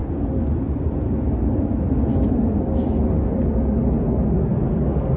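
Distant jet noise of an Airbus A330-300 airliner flying overhead: a steady low rumble that slowly grows louder.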